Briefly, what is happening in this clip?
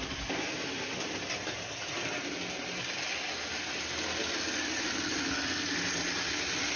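Märklin model trains running on the layout's metal track: small electric motors whirring and wheels clicking over the rails.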